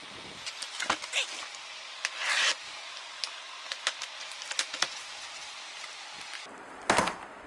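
A pen tip scraping and tearing through packing tape on a cardboard box: scattered clicks and crinkles over a steady hiss, with a short tearing rip about two seconds in and a louder thump near the end.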